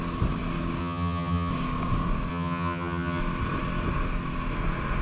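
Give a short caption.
Motor of a small rigid inflatable boat running steadily at speed, with water spray hissing along the hull and wind buffeting the microphone.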